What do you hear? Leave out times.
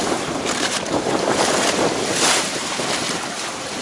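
Choppy, storm-driven waves sloshing and slapping against a concrete seawall, with a continuous rush of water and repeated splashes bursting against the wall. Wind buffets the microphone.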